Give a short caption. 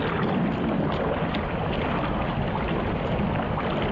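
Water splashing and lapping against the hull of a moving outrigger boat, with steady wind noise on the microphone.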